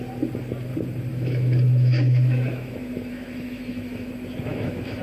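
A low, steady hum that swells to loud about two seconds in and cuts off about a second later, over faint room noise with a few light clicks.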